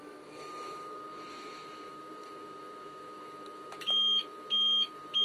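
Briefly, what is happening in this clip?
APC 1500 UPS running on battery with its mains input switched off.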